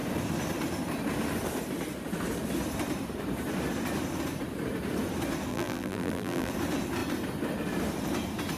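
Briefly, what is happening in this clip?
Freight train cars rolling past at close range: a steady rumble of steel wheels on the rails with the clickety-clack of the wheels over the track.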